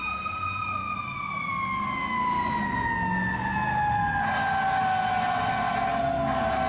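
Fire truck siren on an aerial ladder truck, one steady wail that starts sliding slowly and evenly down in pitch about half a second in as it winds down, over the low rumble of the truck's engine.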